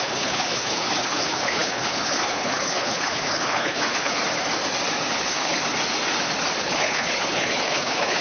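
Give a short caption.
Goods train of covered wagons rolling across a girder bridge: a loud, steady rumble with wheel clatter on the rails.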